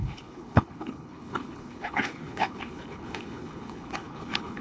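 A basketball bouncing on an asphalt court: one sharp bounce about a second in, then scattered lighter taps and sneaker scuffs on the pavement.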